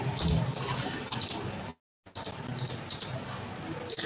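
Light clicking at a computer keyboard and mouse, in two short runs of scattered clicks with a brief dropout to silence between them.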